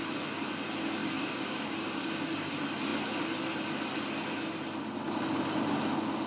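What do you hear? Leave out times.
Boxford lathe running with a cutting tool taking a cut on a spinning metal workpiece.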